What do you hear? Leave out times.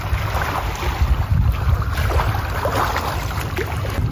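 Small, gentle waves lapping and splashing at the stony water's edge, with wind rumbling steadily on the microphone.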